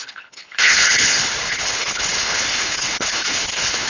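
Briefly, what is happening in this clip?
Porter-Cable PCE700 14-inch abrasive chop saw cutting through half-inch steel rebar.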